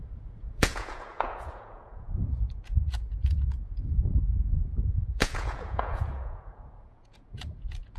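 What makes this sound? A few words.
rifle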